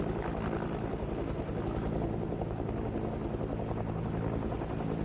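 Military helicopter hovering low over a helipad as it comes in to land: its rotor beats in a steady, rapid pulse over an even engine hum.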